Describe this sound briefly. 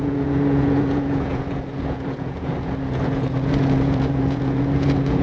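Toyota 4x4 driving at a steady pace on a dirt road: an even engine drone over constant tyre and road noise, with a few sharp knocks from the gravel.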